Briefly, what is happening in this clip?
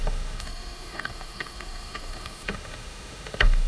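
Underwater sound picked up by an action camera.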